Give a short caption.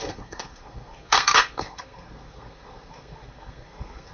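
Clicks and knocks of a plastic storage tub being opened and its lid set down on a cutting mat.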